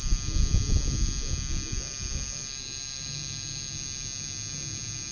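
Coil tattoo machine buzzing steadily as the needle runs a line into skin, with a low rumble during the first half.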